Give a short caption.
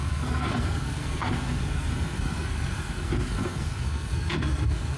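Komatsu D31P bulldozer's diesel engine running steadily.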